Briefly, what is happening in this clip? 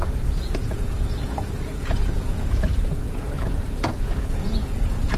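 Water slapping against a small fishing boat's hull over a steady low rumble, with scattered light knocks and clicks.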